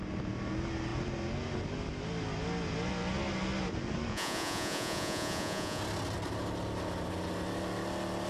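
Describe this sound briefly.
Dirt late model race car's V8 engine at racing speed, heard on board.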